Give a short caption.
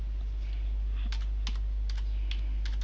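Typing on a computer keyboard: irregular key clicks, some in quick runs, over a steady low hum.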